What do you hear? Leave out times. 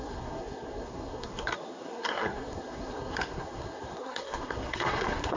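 Addax horns clacking together as two animals spar.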